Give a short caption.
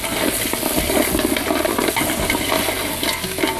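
A wooden spoon stirring whole crabs with onions in a large aluminium pot as they fry in oil and butter.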